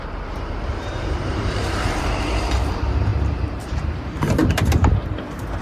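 Hino FM 2628 truck's diesel engine idling with a steady low rumble. A short cluster of sharp knocks comes about two-thirds of the way through.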